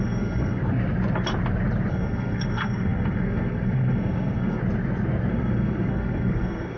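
Two short metallic clicks, about one and a half seconds in and again just over a second later, from hand work on the timing belt drive of a Toyota 2E engine, over a steady low background rumble.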